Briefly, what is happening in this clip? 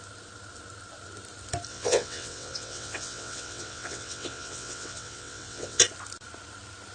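Pişi dough rounds frying in hot oil in a pan: a steady sizzle with small crackles.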